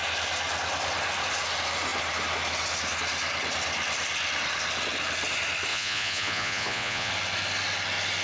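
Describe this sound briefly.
Two EMD G22-CU diesel-electric locomotives running under power as they pull a freight train away slowly past close by, a steady low diesel engine sound.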